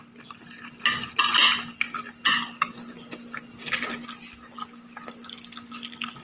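A metal spoon scraping and clinking against a stainless steel pot as food is scooped out, in a few short clatters during the first half, over a steady low hum.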